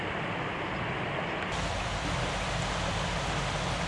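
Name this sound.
river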